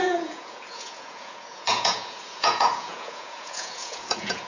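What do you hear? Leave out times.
Sharp metal clinks and knocks as the lid of a tin canister is lifted off and handled and a copper Turkish coffee pot is set into a Turkish coffee machine. One knock rings briefly, like a loose metal lid.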